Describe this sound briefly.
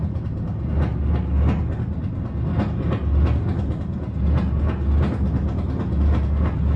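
Subway train running.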